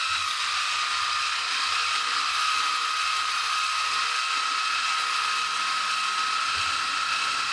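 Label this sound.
milling machine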